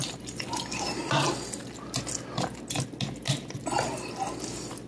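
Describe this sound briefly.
Metal spoon stirring a wet mixture of shredded chicken, crushed tortilla chips and gravy in a mixing bowl.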